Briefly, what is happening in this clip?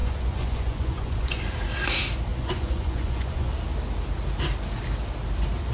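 Pencil scratching on drawing paper in short, irregular strokes.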